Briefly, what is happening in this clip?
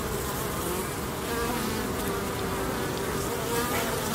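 Honeybees buzzing at a busy hive entrance: a steady, dense hum of many wings, with the pitch of single bees rising and falling as they fly close past.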